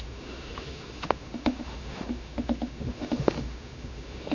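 Irregular small clicks and taps of plastic and metal as a screwdriver and fingers work a netbook's keyboard back into its case, the loudest click about three and a half seconds in.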